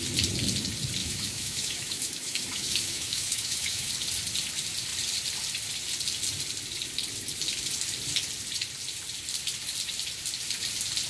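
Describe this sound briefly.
Heavy rain falling steadily with a constant hiss, while thunder rumbles in several long low rolls.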